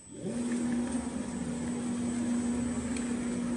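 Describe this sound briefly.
Richpeace automatic furniture sewing machine running.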